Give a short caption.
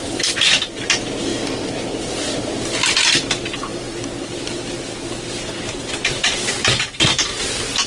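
Scattered sharp clicks and knocks, like cabinet doors and latches being handled, in a few small clusters.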